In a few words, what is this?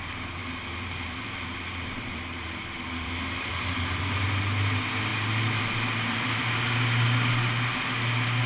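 motorcycle engine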